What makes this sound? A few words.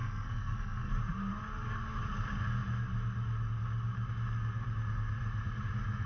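snowmobile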